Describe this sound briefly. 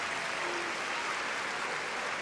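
Large arena audience applauding steadily.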